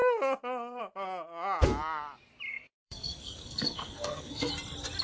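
A voice with a strong wobble in pitch, in short phrases, stopping about one and a half seconds in after one sharp sudden sound; after a brief silence, a hissy outdoor background with repeated high bird chirps.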